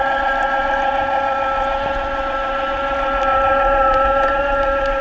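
Handheld underwater scooter's electric motor and propeller running, heard underwater as a steady whine of several held tones.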